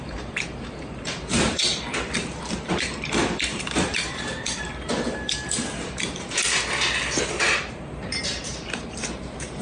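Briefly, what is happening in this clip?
Close-up eating sounds of a person eating kinilaw (vinegar-cured raw fish) and rice by hand: chewing, lip smacks, finger licking and many small clicks, over a steady low hum.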